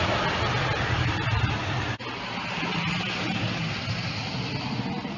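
Tinplate toy electric train running fast on metal track: a steady clattering rumble of wheels on the rails over a low electric-motor hum, loudest as it passes close by, with a brief break about two seconds in.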